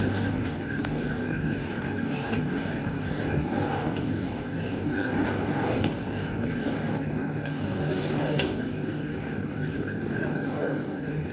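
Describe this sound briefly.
Commercial gas wok stove running with a steady, loud rumbling noise, as chicken sizzles and bubbles in the wok. A metal ladle knocks and scrapes against the wok now and then, giving scattered sharp clinks.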